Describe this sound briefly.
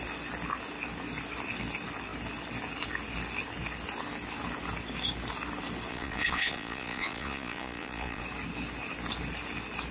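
Braised pork and corn boiling in a clay pot, a steady bubbling.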